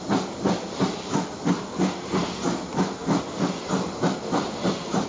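LMS Ivatt Class 2MT 2-6-2T tank engine No 41313 working hard as it pulls away. Its exhaust chuffs come about three a second, each with a hiss of steam, and quicken slightly as the train gathers speed. Heard from an open carriage window behind the engine.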